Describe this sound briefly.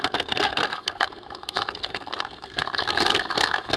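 Mountain bike rolling fast over a loose-stone gravel track: tyres crunching on stones and the bike and camera mount rattling, a dense unbroken clatter that swells and eases with the bumps.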